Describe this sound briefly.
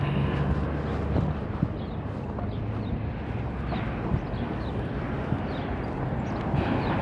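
Street ambience heard while walking: indistinct voices of people close by and passing traffic.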